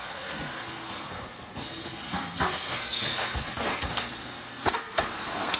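Industrial thermoforming machinery running with a steady mechanical noise and air hiss, broken by several irregular sharp clanks.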